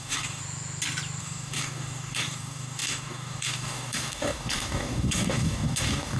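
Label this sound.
strikes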